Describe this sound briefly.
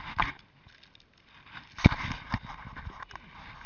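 Water splashing and sloshing around a kayak.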